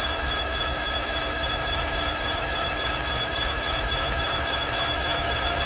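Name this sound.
diesel locomotive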